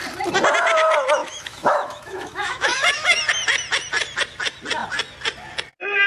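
A dog trapped under a woven bamboo basket, yelping and barking over and over in alarm, with a rapid run of high yelps in the middle. Just before the end this cuts off abruptly and a steady, held tone begins.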